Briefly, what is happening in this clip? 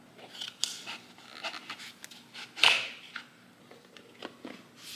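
Irregular clicks, knocks and short rustles as the parts of a BLÅSVERK table lamp are handled and fitted together.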